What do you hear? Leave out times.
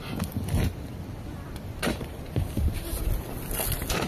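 A long-handled steel shovel digging into dry, stony soil: the blade scrapes and strikes the earth in irregular strokes as spadefuls of dirt and stones are tossed aside.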